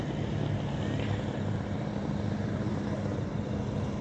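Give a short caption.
Steady low hum of an engine running, with a couple of faint clicks.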